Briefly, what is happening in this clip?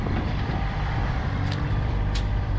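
Compact farm tractor's diesel engine running steadily with a deep hum as its front loader lifts a bucket of topsoil.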